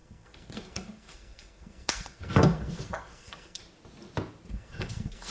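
An Argus monitor lizard working a hamster in its jaws on a bathtub floor: irregular knocks, taps and scrapes, the two loudest a little over half a second apart near the middle.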